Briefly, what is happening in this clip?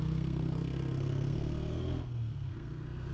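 A motor vehicle's engine running.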